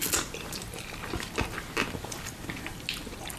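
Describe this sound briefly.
Two people eating sushi rolls: bites and chewing with scattered short clicks and light crunches.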